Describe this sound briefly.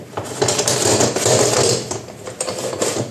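Metal parts of a small wood lathe being handled and fitted together, the tool rest being set in place: irregular clicks, knocks and clatter.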